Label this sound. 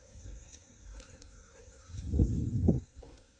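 footsteps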